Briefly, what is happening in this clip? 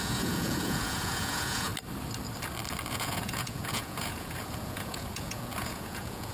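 Wind and road noise from a bicycle ridden in the rain, picked up by a handlebar-mounted GoPro, with motor traffic running alongside.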